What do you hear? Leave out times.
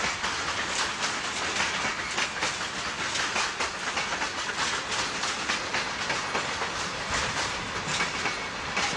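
Freight cars rolling past close by, their steel wheels clicking over the rail joints.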